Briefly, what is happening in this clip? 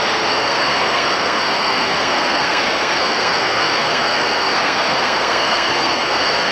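Crickets trilling steadily in two high, even tones over the constant hiss of a trail camera's microphone.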